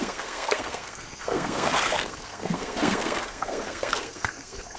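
River water running, with irregular small splashes scattered through it.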